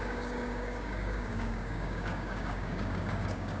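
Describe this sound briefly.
Diesel engine of heavy earthmoving machinery running steadily.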